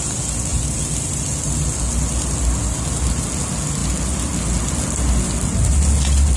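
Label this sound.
grilling fish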